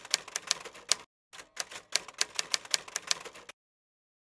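Typewriter keys clacking in a quick, uneven run. The keys pause briefly a little over a second in, then resume and stop shortly before the end.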